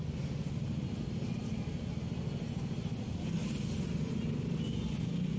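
Busy street traffic: motor vehicle engines running close by, with voices of people in the street, as a steady loud rumble that cuts off abruptly near the end.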